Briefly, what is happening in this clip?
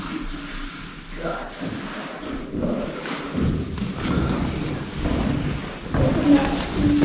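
Footsteps on a metal spiral staircase with grated treads.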